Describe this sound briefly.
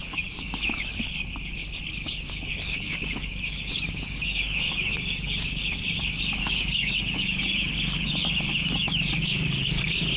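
A large flock of broiler chicks peeping constantly, a dense chorus of high, overlapping chirps.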